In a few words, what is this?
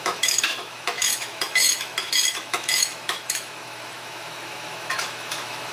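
hand tools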